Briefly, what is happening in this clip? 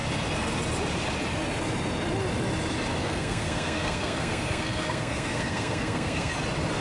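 Intermodal freight train's flatcars loaded with truck trailers rolling past: a steady, loud rumble and clatter of steel wheels on rail, with a faint high wheel squeal.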